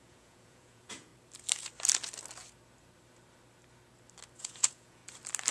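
Clear plastic sleeves of a ring-binder album crinkling as its pages are turned, in two bouts: one about a second in and another from about four seconds in.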